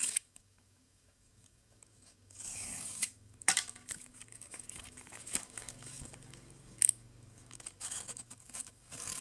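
Utility knife slicing packing tape on a cardboard box, with the tape tearing and crinkling in several short scratchy bursts and a few sharp clicks.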